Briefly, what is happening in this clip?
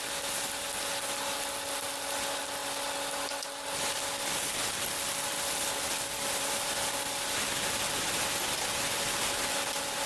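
Vegetables sizzling and steaming in a frying pan on a gas burner, with a steady hum underneath.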